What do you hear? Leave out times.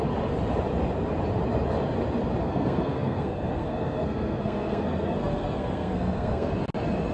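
New York City subway train running into the station from the tunnel: a steady rumble of wheels on rail.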